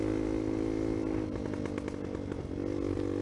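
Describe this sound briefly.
Trail motorcycle engine running steadily under way on a dirt road. Its note briefly drops and picks up again several times.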